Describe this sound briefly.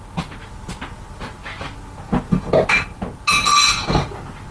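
Kitchen clatter as pans, jars and utensils are moved about and set down on a worktop.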